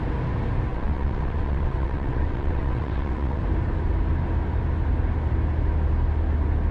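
Steady low road and engine rumble inside the cabin of a Hyundai Creta on the move.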